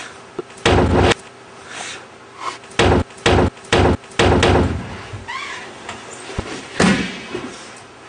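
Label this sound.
impacts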